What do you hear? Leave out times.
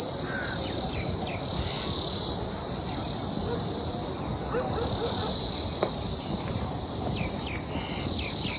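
Dense, steady chorus of chirping insects, an unbroken high-pitched buzz.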